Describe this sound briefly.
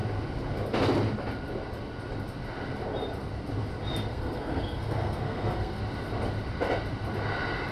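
JR Shikoku 5000 series electric multiple unit running along the line: a steady rumble of wheels on rail with a low hum, broken by a few scattered knocks from the track.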